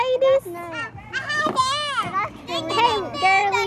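Young children's high voices chattering and calling out, with pitch sliding up and down.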